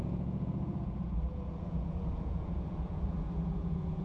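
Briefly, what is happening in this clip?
Sunbeam Tiger's Ford V8 engine running at a steady cruise, heard from on board.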